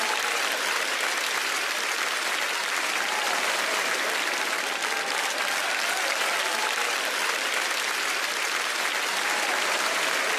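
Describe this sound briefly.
A crowd applauding steadily, with faint crowd voices mixed in.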